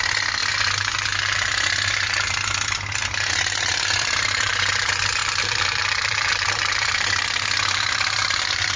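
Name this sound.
pop-pop boat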